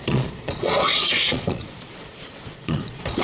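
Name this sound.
table saw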